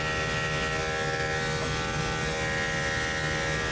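Corded electric dog grooming clippers with a #10 blade running with a steady buzz as they shear tightly matted coat close to the skin.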